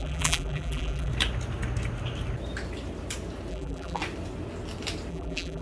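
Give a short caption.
Bichon frisé dogs chewing and crunching dry treats.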